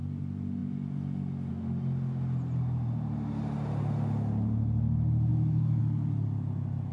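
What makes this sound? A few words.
vehicle engine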